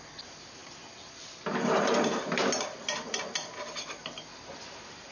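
A metal spoon handling pitha filling in a frying pan: a rough scrape about two seconds in, then several light clinks of metal on the pan.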